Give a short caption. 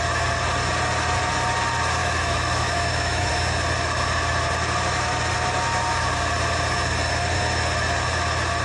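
Atomstack A10 Pro laser engraver running.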